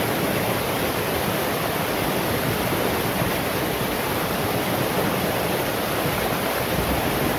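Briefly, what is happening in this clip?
Shallow rocky stream rushing and splashing over boulders and stones, a steady, even rush of water.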